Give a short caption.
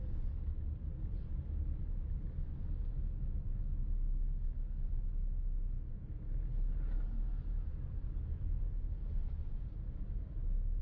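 Car driving along, a steady low engine and road rumble heard from on board.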